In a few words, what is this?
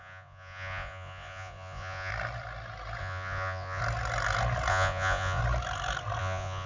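tractor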